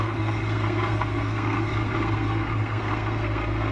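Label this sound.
ATV engine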